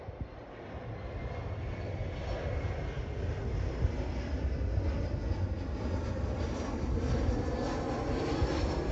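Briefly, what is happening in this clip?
Twin-engine jet airliner taking off under full thrust.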